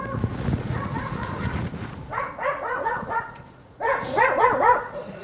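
A dog barking behind the gate in two quick runs of barks, the first about two seconds in and the second about three and a half seconds in, after a low rumble at the start.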